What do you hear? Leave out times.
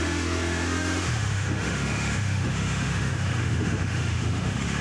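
Small motorbike engine running steadily while riding, with rumbling wind noise on the microphone.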